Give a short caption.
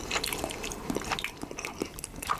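Close-miked ASMR eating sounds: slurping and chewing mouthfuls of thick, sauce-coated Samyang nuclear fire stir-fried instant noodles.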